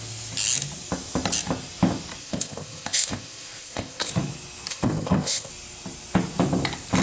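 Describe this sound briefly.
Hand ratchet wrench clicking in short strokes as the valve body bolts are tightened by hand.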